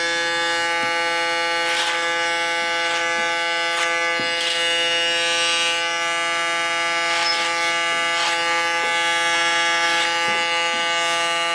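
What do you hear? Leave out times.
Electric hair clippers buzzing steadily as they cut short hair at the nape of the neck, with scattered brief clicks as the blade meets hair and comb.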